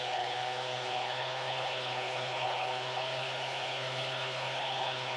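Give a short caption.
Stihl 070 two-stroke chainsaw cutting into a tree trunk at full throttle.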